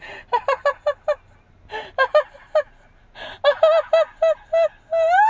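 A woman laughing hard in high, honking bursts: three runs of quick pulses, then a long high squeal that rises and holds near the end.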